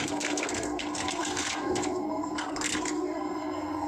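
Raindrops striking a moving car's windshield and roof in irregular clicks, heard inside the cabin over a steady drone from the car.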